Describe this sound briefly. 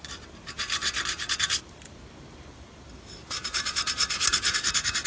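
Sandpaper rubbed briskly over the painted metal body of a clockwork O gauge locomotive, stripping the paint. It comes in several spells of quick, scratchy back-and-forth strokes with short pauses between them.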